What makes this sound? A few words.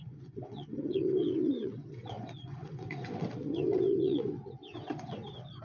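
pigeon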